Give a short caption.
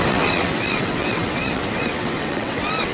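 Surf washing steadily on a shore.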